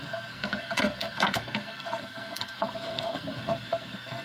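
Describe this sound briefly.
3D printer running, a steady hum of several fixed tones, with scattered sharp clicks and knocks.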